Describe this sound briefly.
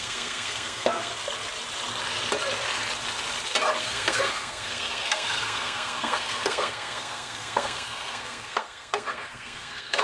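Raw chicken pieces sizzling as they are sautéed in hot vegetable oil with garlic and onion in a nonstick frying pan, with scattered clinks of a metal spoon against the pan and bowl.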